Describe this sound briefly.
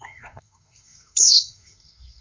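Female white-eye (pleci) calling.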